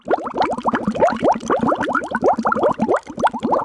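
Underwater bubbling: a quick, uneven stream of bubbles, each a short rising blip, several a second.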